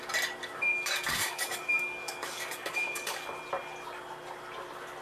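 Metal canning lids and screw bands being put on and twisted finger tight onto glass mason jars: a run of clinks and scrapes of metal on glass, busiest in the first four seconds, then quieter.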